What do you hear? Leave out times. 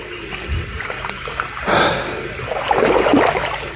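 Muddy water splashing and sloshing in a flooded rice paddy during hand transplanting of rice seedlings, in a few short, irregular splashes.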